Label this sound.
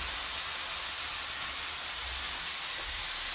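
steam locomotive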